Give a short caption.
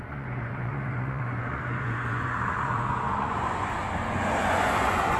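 A vehicle going by.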